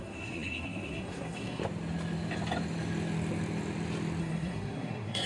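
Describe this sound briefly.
Steady low background rumble with a few sharp metal clinks of hand tools against the steel ram and base of a hydraulic bottle jack.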